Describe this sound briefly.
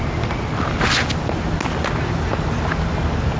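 A baseball pitch being thrown: the pitcher's footsteps and a two-seam fastball popping into the catcher's mitt. It comes through as a few sharp knocks and pops over a quiet outdoor background.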